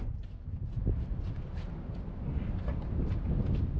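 RV exterior storage compartment door worked by its chrome paddle latch: one sharp clack right at the start, then lighter clicks and rattles as the door is swung open. A low wind rumble on the microphone runs underneath.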